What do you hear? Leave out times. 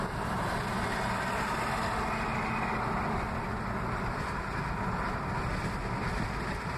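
Steady road and engine noise inside a moving car's cabin.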